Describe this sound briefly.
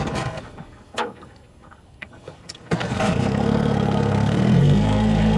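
A 1961 Johnson Seahorse two-stroke outboard motor starting: a few short bursts.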